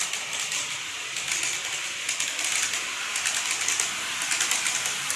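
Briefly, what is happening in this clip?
N-gauge model train running on plastic track: a dense, steady clicking rattle of the small wheels over rail joints.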